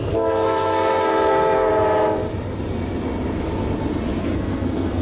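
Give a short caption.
Freight train passing close by: a steady rumble from the diesel locomotive and the rolling cars.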